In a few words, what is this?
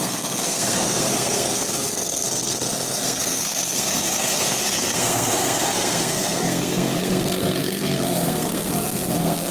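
lawn mower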